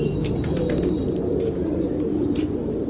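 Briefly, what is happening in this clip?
A flock of white domestic pigeons cooing continuously, many coos overlapping into a steady low murmur, with a few short clicks and chirps over it.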